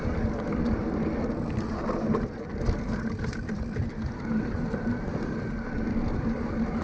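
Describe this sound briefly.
Riding noise from an electric mountain bike: wind rushing over the action-camera microphone and tyres rolling, with a steady low hum and scattered small rattles.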